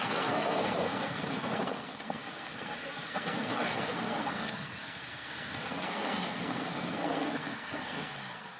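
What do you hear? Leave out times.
Volvo XC70 D5's five-cylinder turbodiesel revved in about six bursts, each rising and falling, as the car strains to climb out of a shallow stream bed without getting out.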